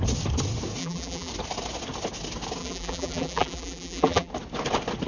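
Plastic fan grille being scrubbed and handled in a plastic basin of water: scratchy scrubbing with light splashing and clattering, and a few louder knocks and splashes in the last two seconds.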